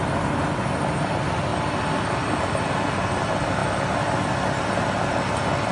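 Heavy diesel truck engines running steadily under load as a chained dump truck tows a stuck semi-trailer truck through snow.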